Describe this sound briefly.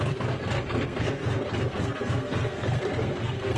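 John Deere tractor's diesel engine running steadily while the tractor is driven, with an even pulsing beat.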